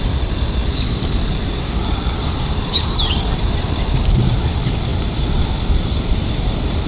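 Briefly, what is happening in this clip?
Outdoor ambience.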